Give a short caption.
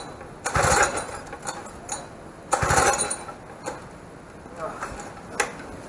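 Two-stroke minibike engine being pull-started.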